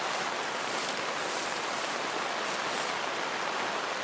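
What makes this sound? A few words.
river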